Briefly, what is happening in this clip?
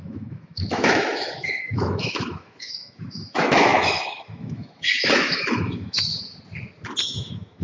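Squash rally.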